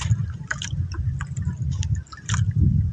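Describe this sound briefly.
Water lapping and sloshing against a small wooden outrigger boat, with a few light clicks.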